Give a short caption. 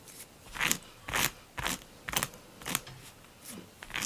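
Small plastic tool raked in short strokes across a rubber pet-grooming glove, scraping off the shed cat hair caught in its nubs.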